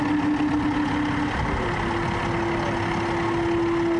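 A long, steady horn-like tone over a low rumble. At first two close tones sound together; then a single, slightly higher tone is held for about three seconds.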